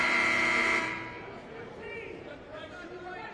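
Basketball arena horn sounding once, a steady buzzing blare lasting about a second, typically the horn that signals a substitution. After it, a quieter murmur of voices in the hall.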